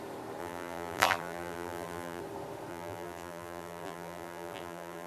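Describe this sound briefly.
Metal head gasket being peeled off a Honda R18 engine block.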